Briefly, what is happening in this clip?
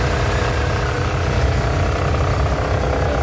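Buick 455 V8 idling steadily. For long stretches a steady higher-pitched hum sits over the low engine sound.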